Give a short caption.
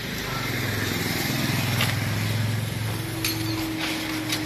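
A motor vehicle's engine running past.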